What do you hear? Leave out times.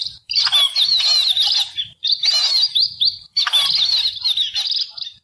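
House sparrow chirping in quick runs of short cheeps, the runs broken by brief pauses.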